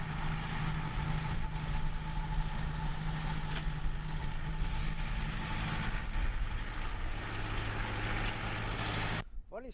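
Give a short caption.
Tractor engine running steadily while pulling a fertiliser spreader across a field, with a deep rumble.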